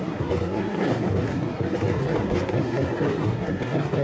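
Loud, steady, dense noise of a large outdoor crowd milling and talking together, with no single voice standing out.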